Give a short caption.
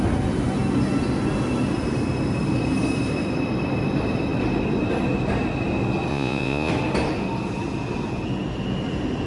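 New York City subway train pulling out of the station: a steady rumble of wheels on rail with a low motor hum.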